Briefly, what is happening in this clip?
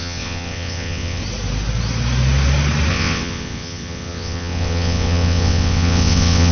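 Outdoor ambience with a steady high insect drone and a few short, high, falling chirps.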